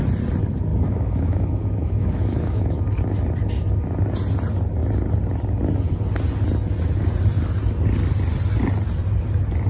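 Domestic cat purring steadily close to the microphone, a continuous low rumble.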